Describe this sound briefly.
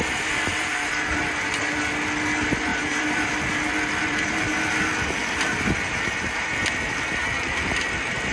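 Bicycle being ridden on a paved path.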